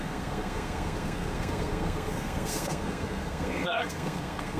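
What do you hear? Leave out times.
Volvo FH lorry moving slowly along a rough farm track, heard from inside the cab.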